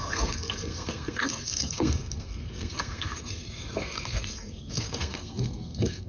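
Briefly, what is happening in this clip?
Raw chicken legs being worked by hand with dry spices in a stainless steel bowl: faint wet squelching of the meat, with a few sharper slaps.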